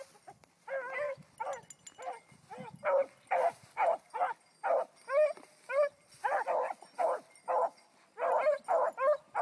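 Beagles baying as they work a scent: short, wavering howling barks about two a second, several dogs calling over one another, the voice hounds give on a trail.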